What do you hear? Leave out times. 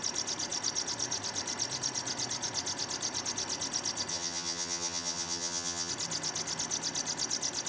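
Milling cutter taking a heavy roughing cut in Ampco 18 bronze: a fast, even grinding of the cutter's teeth biting the metal.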